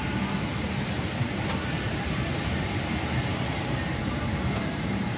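Steady airliner cabin noise: the rush of the ventilation air, with a low hum underneath.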